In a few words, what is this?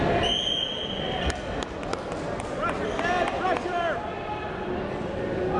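whistle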